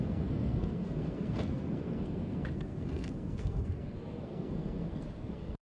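Wind rumbling on the microphone in a steady low roar, with a few faint clicks through it. The sound cuts out completely for a moment near the end.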